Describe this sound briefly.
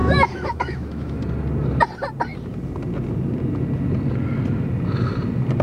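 Road and engine noise heard inside a moving car.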